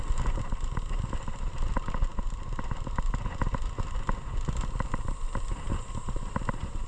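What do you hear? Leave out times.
Motorcycle engine running steadily under a continuous rush of noise, with no pauses or changes.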